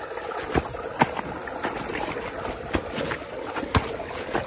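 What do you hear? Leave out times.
Footsteps of two people walking on grass in sneakers and leather shoes.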